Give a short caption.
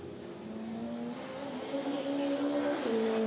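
BMW 320si touring car's four-cylinder racing engine at speed on a wet track.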